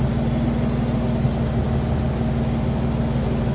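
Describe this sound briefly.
Jeep Wrangler JK engine idling steadily, with a few faint light clicks.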